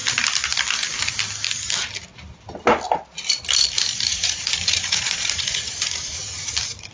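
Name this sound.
spray can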